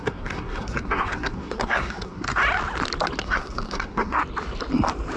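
Wild oyster mushrooms being snapped and torn off by hand: a run of irregular crisp cracks and crackles.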